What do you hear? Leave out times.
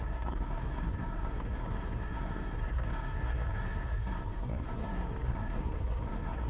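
Helicopter in flight heard from inside the cabin: loud, steady engine and rotor noise with a constant high whine over it.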